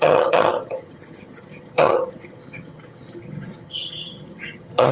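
Sharp metal knocks and clicks from a hand working in the oil sump of an industrial sewing machine, each with a short ring: two close together near the start, one about two seconds in and one near the end.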